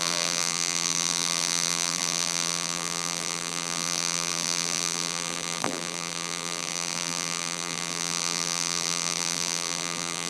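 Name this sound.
vacuum lifter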